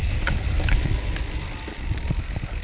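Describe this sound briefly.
Mountain bike riding a trail: wind rumble on the microphone and tyre noise, with frequent short clicks and rattles from the bike.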